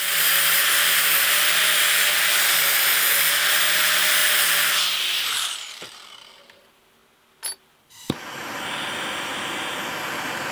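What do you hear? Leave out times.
A horizontal metal-cutting bandsaw running and cutting steel, with a steady whine.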